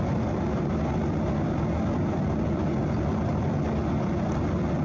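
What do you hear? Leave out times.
Steady engine and airflow noise inside a jet airliner's cabin in cruise flight.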